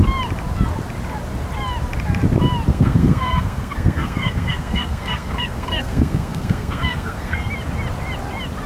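Gulls calling over and over: many short, clipped calls in quick runs, busiest in the middle of the stretch. Irregular low rumbles run under them.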